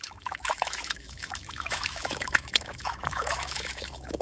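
A hand swishing in shallow water at the shore: a run of small, irregular splashes and trickles.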